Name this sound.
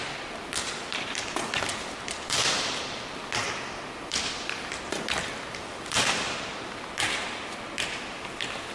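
volleyball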